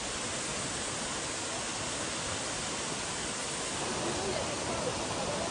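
Waterfall: a steady, even rush of falling water.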